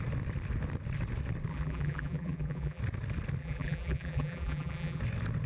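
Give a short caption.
Loud, continuous rush of water spray and wind buffeting a board-mounted camera as a wakeboard is towed over the water.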